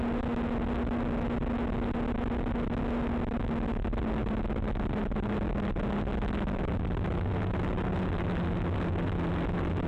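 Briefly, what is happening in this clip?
Vehicle engine running over dense, steady noise.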